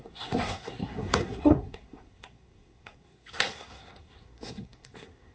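Paper rustling and soft handling taps as the pages of a hardcover picture book are turned and the book is shifted in the hands: a cluster of rustles over the first two seconds and a shorter one about three and a half seconds in.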